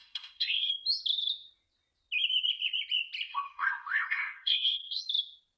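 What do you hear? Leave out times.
A male white-rumped shama (murai batu) singing a run of short whistled phrases with short pauses between them.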